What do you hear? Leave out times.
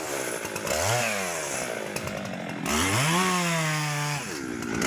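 Husqvarna 390 XP two-stroke chainsaw felling a small teak tree.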